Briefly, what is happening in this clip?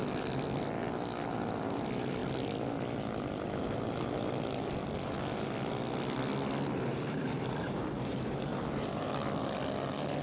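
Several 250 cc racing kart engines running hard at high revs, their pitch rising and falling as the karts accelerate, lift for corners and pass.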